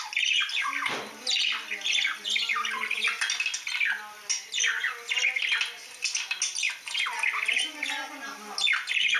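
Budgerigar warbling and chattering without pause, a rapid run of short, quickly changing chirps and squawky notes.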